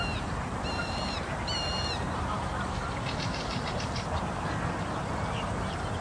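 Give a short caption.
Waterfowl calling: runs of short, high, squeaky calls.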